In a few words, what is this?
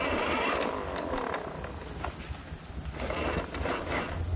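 rake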